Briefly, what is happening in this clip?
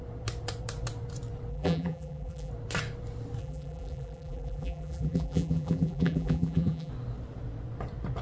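Clear slime being mixed and squished.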